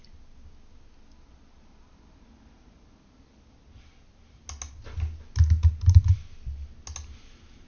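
Computer mouse and keyboard clicks: a single click just after the start, then a quick run of key taps with dull knocks from about four and a half seconds in.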